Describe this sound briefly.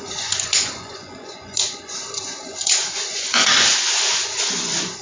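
Kitchen scissors snipping and cracking through the cooked shell of a boiled slipper lobster: a string of sharp, separate snips.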